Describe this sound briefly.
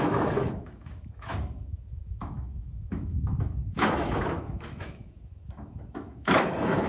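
Hand tool worked against a corrugated iron wall sheet.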